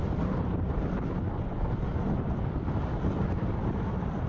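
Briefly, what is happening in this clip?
Wind buffeting the microphone of a camera riding on a moving bicycle: a steady low rumble with hiss above it.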